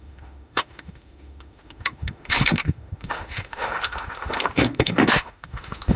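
Metal clicks and clacks of a Catamount Fury II 12-gauge AK-pattern shotgun being handled, its action worked by hand: a sharp click just after the start and another about half a second in, then a run of rattling clacks from about two and a half to five and a half seconds in.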